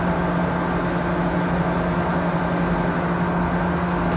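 A 13 kW three-phase electric motor running steadily, with an even electrical hum and whir. A single sharp click about four seconds in, from the switch being operated for the self-restart current test, after which the hum shifts slightly.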